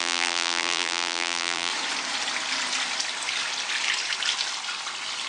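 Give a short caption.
Duck curry cooking in a hot pan with a steady hiss as it is stirred with a wooden spoon.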